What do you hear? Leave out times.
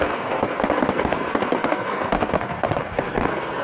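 Fireworks display: a dense, continuous barrage of rapid bangs and crackles from aerial shells and crackling stars, overlapping without pause.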